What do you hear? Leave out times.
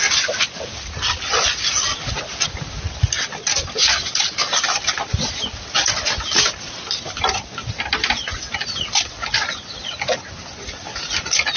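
Goat kids browsing on cut leafy branches: leaves rustling and crackling as they pull at them, in many short scattered bursts. Occasional animal calls sound in the background.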